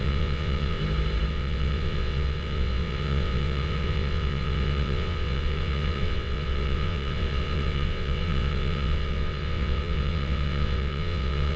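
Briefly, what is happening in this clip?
Vespa GTS 300 ie scooter's single-cylinder four-stroke engine running steadily while riding, under a strong low wind rumble on the action camera.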